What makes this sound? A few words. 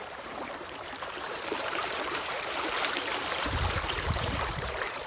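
stream water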